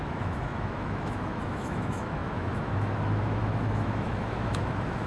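Steady outdoor street background noise with distant traffic. A low hum comes up about halfway through, and a few light clicks end in one sharp click near the end.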